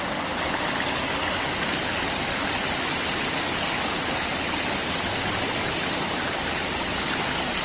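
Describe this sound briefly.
Muddy floodwater rushing across a paved street in a flash flood from a cloudburst: a steady, unbroken rushing noise.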